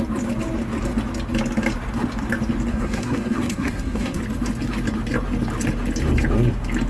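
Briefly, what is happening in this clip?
Frothy blended juice being stirred and pressed through a mesh strainer with a metal spoon: liquid trickles and splashes into the jug below, with many small irregular ticks of the spoon against the strainer. A steady low hum runs underneath.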